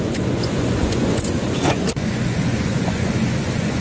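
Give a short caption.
Small waterfall rushing: a loud, steady hiss of falling water.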